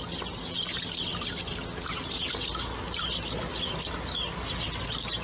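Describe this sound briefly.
Water trickling steadily from a small spout into a stone birdbath, with frequent short chirps and twitters of small birds throughout.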